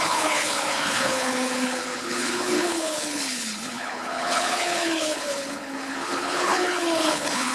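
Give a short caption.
Several historic 1970s Formula 1 cars with Cosworth DFV V8 engines racing past at full throttle. The engine pitch rises and falls again and again as the cars accelerate, downshift and pass, and one car's sound overlaps the next.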